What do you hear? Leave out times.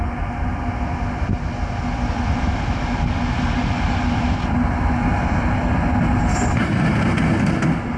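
Approaching CSX diesel freight train, its locomotive and wheel noise growing steadily louder.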